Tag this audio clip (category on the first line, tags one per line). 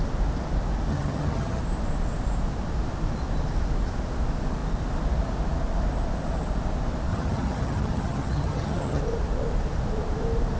Soundscapes > Nature
data-to-sound
Dendrophone
field-recording
nature
sound-installation
natural-soundscape
modified-soundscape
artistic-intervention
soundscape
raspberry-pi
weather-data
alice-holt-forest
phenological-recording